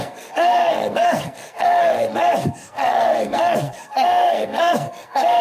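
Shouted "amen" repeated over and over in a steady rhythm, about one a second, each ending on a falling pitch: the string of amens a prayer leader has called for, fourteen times over.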